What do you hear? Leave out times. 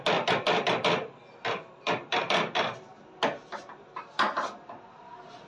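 Sharp metallic knocks on steel motorcycle front fork tubes being worked in a straightening jig: a quick run of about seven blows.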